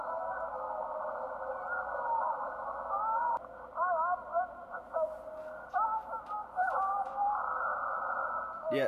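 Film soundtrack played back thin and narrow-band, like through a small radio: a man choking and grunting, a line of spoken dialogue, and wavering pitched cries.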